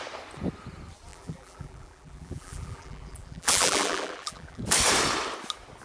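Three shotgun shots: one at the start, then two more close together about three and a half seconds in, the second about a second and a half after the first, each trailing off in a long echo.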